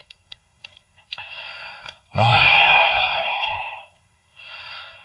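A man sighing: a long breath out that starts loud and fades over more than a second, with softer breaths before and after it, and a few small mouth clicks near the start.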